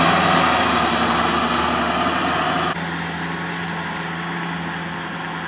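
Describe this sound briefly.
Kubota L5018 tractor's diesel engine running steadily as it pulls a rotary tiller through the soil.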